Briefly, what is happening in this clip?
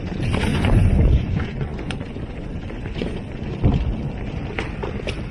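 Mountain bike riding down a rough dirt trail: tyres rolling over dirt, leaves and rocks, with knocks and rattles from the bike over bumps and wind rumbling on the microphone.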